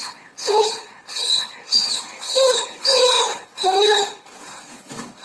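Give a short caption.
Dog whimpering in short, repeated whines, some sliding up and down in pitch, while its foreleg bandage is unwrapped for catheter removal.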